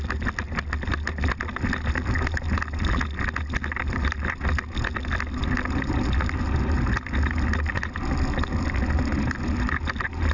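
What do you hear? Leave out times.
Flex-wing microlight trike's engine and pusher propeller running steadily, heard on board.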